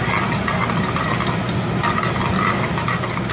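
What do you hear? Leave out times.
Mustard and fenugreek seeds sizzling in hot coconut oil in an earthen pot, with scattered small crackles as the seeds begin to pop, while a steel spoon stirs them.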